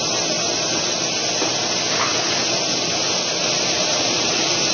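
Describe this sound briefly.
Pancake batter sizzling in hot butter in a frying pan on a gas burner.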